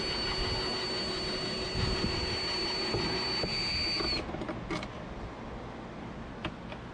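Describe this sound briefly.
An electric motor running with a steady high-pitched whine over a rushing noise.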